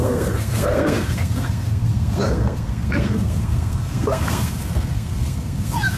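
Six-week-old Labrador retriever puppies giving short, faint yips and whines as they play, several brief calls spread out, the last a falling whine near the end, over a low steady rumble.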